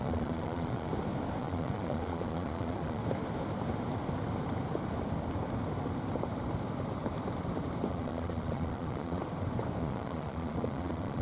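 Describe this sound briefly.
Steady hiss of rain and sea surf, an even wash of noise with no break.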